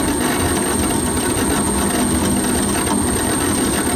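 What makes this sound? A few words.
3D printer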